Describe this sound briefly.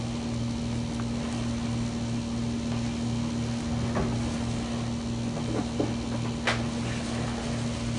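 A steady low hum.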